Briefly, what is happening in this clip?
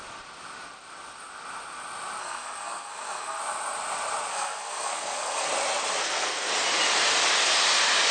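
A Chu-Kuang express hauled by an E200-series electric locomotive running through a station.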